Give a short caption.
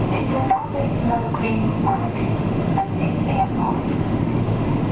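Steady cabin noise of a Boeing 777-300ER in flight, with a cabin crew announcement heard over the PA in short spells.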